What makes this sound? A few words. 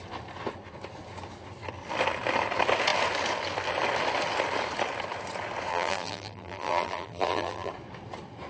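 dry pasta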